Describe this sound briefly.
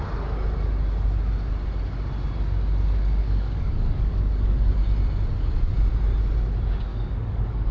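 Steady low rumble of engines and passing traffic, swelling and easing a little, with no sharp sounds.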